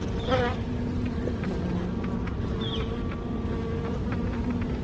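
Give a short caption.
Honeybees buzzing as they fly in and out at the hive entrance, the hum swelling and shifting in pitch as single bees pass close. They are workers out on a mild winter day, cleaning the hive by carrying out dead bees.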